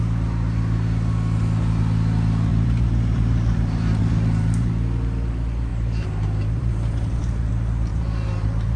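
Mini excavator's diesel engine running steadily as the boom and bucket work a soil bank, its note shifting slightly about halfway through as the load changes.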